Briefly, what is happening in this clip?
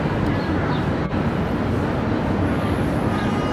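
Outdoor city ambience: a steady rumble of distant road traffic.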